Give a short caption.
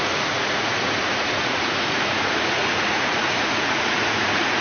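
Steady rushing and splashing of a small waterfall spilling over rocks into a pool of water.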